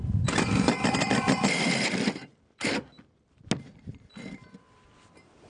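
Cordless drill spinning a 4½-inch hole saw through the ZIP System sheathing and wooden rim board. The cutting stops suddenly about two and a half seconds in as the saw breaks through, and a couple of sharp knocks follow.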